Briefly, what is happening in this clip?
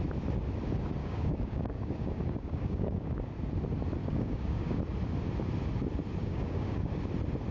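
Strong wind buffeting the microphone over the steady rush of heavy storm surf breaking on the shore.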